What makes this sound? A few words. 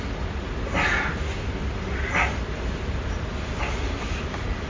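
breathing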